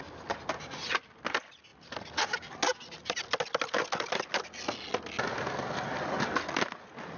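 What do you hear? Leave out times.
Skateboards rolling on smooth concrete, a steady rolling noise broken by many sharp clacks as boards pop, land and hit the concrete.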